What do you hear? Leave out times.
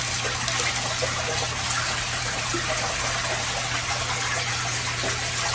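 Aquarium filter running: a steady trickle of water with a low, even hum.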